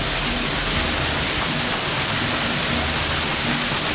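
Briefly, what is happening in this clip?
Steady rushing of falling water.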